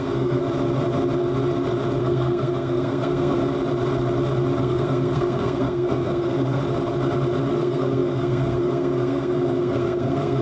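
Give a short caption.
Cremation furnace's burner and combustion-air blower running, a steady loud drone with a constant hum over the rush of the flames.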